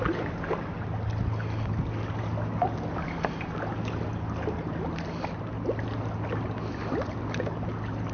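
Kayak paddle strokes in canal water: irregular drips and small splashes from the blades, over a steady low hum.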